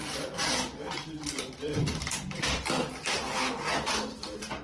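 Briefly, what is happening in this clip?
A strip of paper scratch-off lottery tickets being handled and torn apart at the perforations: rustling and ripping.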